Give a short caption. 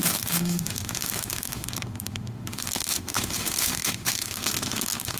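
Plastic-bagged keychain packages and their card backings crinkling and rustling as they are handled and flipped through, in a dense run of irregular crackles.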